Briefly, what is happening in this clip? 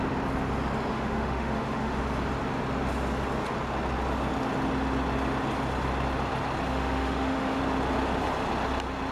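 Isuzu 4HE1-TC 4.8-litre four-cylinder turbo diesel of a GMC W5500 box truck idling steadily.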